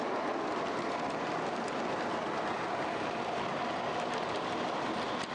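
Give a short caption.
MTH model subway train running on its track: a steady, even running noise of motor and wheels with no pause.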